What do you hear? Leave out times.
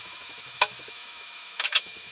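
Sharp, irregular clicks of pool balls during play.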